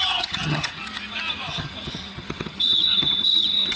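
Referee's whistle blown in two short, loud blasts in the second half, as the goal is given, after players shout. Scattered knocks of play and a steady low hum run underneath.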